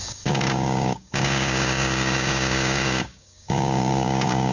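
Pneumatic air hammer firing in three buzzing bursts, the middle one longest, as it works at a stuck seat-mounting bolt in the car floor.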